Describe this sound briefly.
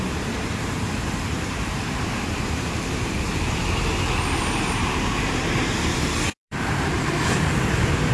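Roadside traffic with buses driving past, their engines rumbling, loudest just after the first break.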